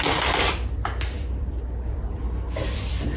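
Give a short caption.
Kitchen handling noises while baking.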